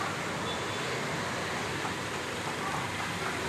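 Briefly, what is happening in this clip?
A giant pot of rice boiling hard in oily broth, giving a steady rushing, bubbling noise, while a long-handled ladle stirs through it.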